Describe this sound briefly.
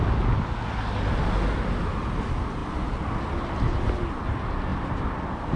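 Road traffic: cars passing, swelling as each goes by, over wind rumbling on the microphone.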